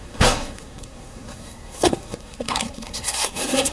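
A loud thump about half a second in and a sharp knock about two seconds in, then a stretch of rustling and crinkling as a plastic-wrapped popsicle is handled before being opened.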